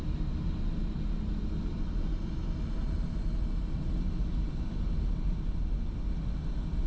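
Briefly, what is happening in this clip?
A car driving, heard from inside the cabin: a steady low rumble of engine and tyre road noise.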